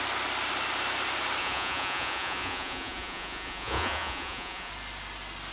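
A classic Mini's A-series engine idling steadily, heard from inside the cabin, with one short louder burst, like a brief blip of the throttle, about three and a half seconds in. No rattle comes from the freshly fitted dash panel.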